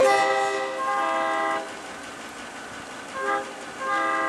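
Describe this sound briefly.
Nathan K5LA five-chime air horn on a CF-7 diesel locomotive, blowing a string of long and short blasts over the rumble of the engine and steel wheels on the rails.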